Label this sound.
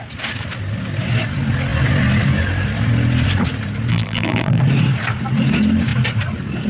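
vehicle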